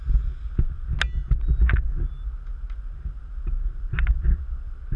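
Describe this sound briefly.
Skateboard wheels rolling on a concrete path.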